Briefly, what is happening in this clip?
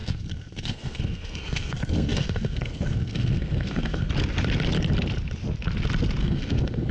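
Electric mountain bike ridden fast down a rough dirt trail: wind buffeting the microphone, with tyre noise and constant rattling and knocks from the bike over bumps.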